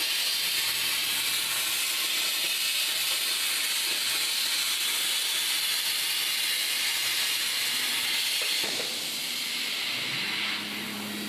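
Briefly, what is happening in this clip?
CNC plasma cutter's arc hissing steadily as it cuts steel plate.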